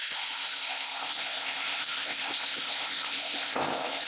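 Potato pakoras deep-frying in hot oil in an aluminium kadhai: a steady sizzling hiss with faint crackling pops.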